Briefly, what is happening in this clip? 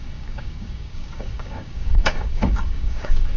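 A handful of sharp metal clicks and knocks, spread out with gaps, as the outer tie rod end is handled and fitted back into the steering knuckle of a Honda Ridgeline's front suspension.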